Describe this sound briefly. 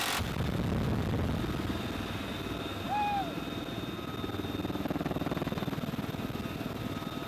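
Door-mounted GAU-17/A six-barrel 7.62 mm minigun on a UH-1Y helicopter firing three bursts.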